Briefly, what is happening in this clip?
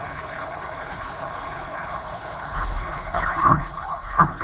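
Robotic machining cell running: a steady mechanical hum of robots and machines.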